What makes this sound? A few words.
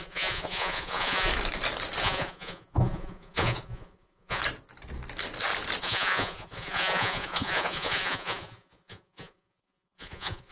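foil wrapper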